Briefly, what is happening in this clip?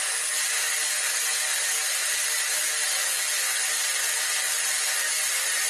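Angle grinder fitted with an 8 mm diamond core bit, running steadily as it dry-drills hard ceramic tile.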